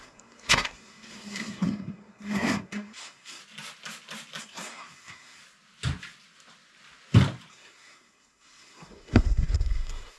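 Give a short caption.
Mason's trowel working cement mortar: irregular scraping and clicking of the blade in the bucket and against the stone wall, with several sharper knocks.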